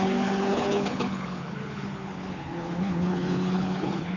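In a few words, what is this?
race car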